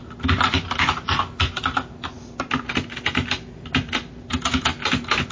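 Computer keyboard keys being typed in quick irregular bursts of clicks with short pauses: a passphrase being entered to unlock an encrypted drive at boot.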